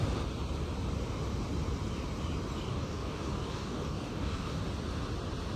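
Water rushing steadily through an opened dam gate, releasing accumulated silt and debris from the reservoir.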